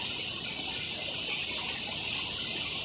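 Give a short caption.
Floodwater rushing and churning in a swollen creek, pouring over a weir and down a rocky cascading waterfall: a steady rush of water.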